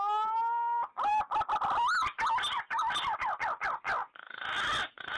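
Green pigeon (punai) calls played loud as a hunting lure: a long rising note, then a run of short wavering whistles, ending in three harsh rasping calls.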